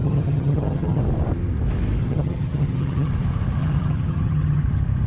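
Motorcycle engine running steadily at low speed while riding through city traffic.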